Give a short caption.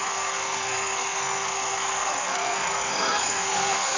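Align T-Rex 450 electric RC helicopter in flight: the steady whine of its motor and the buzz of its spinning rotor.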